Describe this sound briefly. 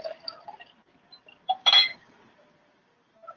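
Clinking of glass or dishware.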